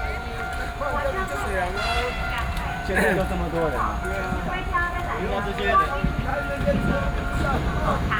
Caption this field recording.
Walking in the small village, Fireworks and firecrackers, Traffic sound, Many people attend the temple, The train passes by